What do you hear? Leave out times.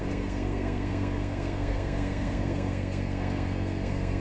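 Automatic CVT scooter fitted with an aftermarket DSM exhaust (a copy of a CMS pipe), ridden at an easy cruise.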